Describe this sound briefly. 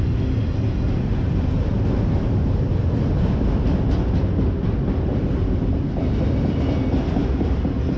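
Freight train of autorack cars rolling slowly past close by: a steady low rumble of wheels on rail.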